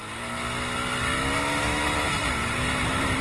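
ATV engine running at high throttle, its pitch climbing slowly with a brief dip near two and a half seconds in, over heavy rumble and rushing noise. The sound starts abruptly.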